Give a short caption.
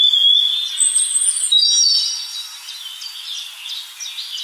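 Songbirds calling: high-pitched chirps and fast, buzzy trills in overlapping phrases.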